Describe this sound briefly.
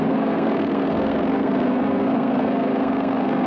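Machine-gun fire in long runs.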